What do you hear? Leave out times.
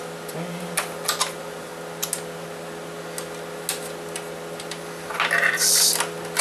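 Light scattered clicks and taps of hands and a small screwdriver working on the metal shield and plastic parts inside an opened PlayStation 4.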